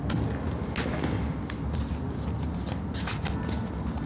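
Tarot cards being picked up off a cloth and gathered into a stack: faint rustling with a few short taps, the sharpest about a second in.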